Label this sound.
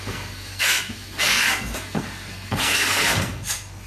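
vacuum packing machine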